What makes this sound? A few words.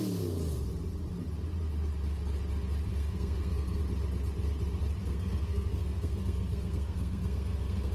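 car engine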